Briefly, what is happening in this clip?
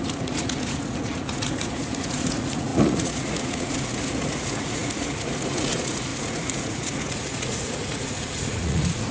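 Instant noodle broth boiling hard in a small metal pot over a gas burner, a steady bubbling hiss. There are a few sharp clinks of metal tongs against the pot as the noodles are lifted and stirred.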